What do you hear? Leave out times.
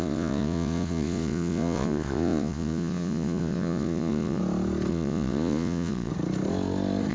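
Honda CRF250R dirt bike's single-cylinder four-stroke engine under way, its pitch rising and falling repeatedly as the throttle is worked and the gears change.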